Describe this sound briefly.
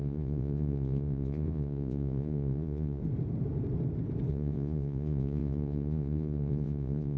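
Steady low rumble of the engines and rushing air heard inside the cabin of an Airbus A330-200 airliner in flight, with a few faint clicks now and then.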